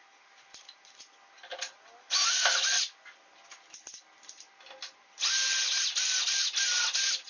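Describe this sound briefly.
Cordless drill running in three short bursts, the last a string of quick pulses, drilling small holes into the tabletop through the guide holes of a steel rule.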